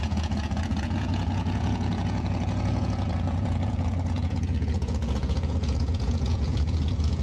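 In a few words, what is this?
car engine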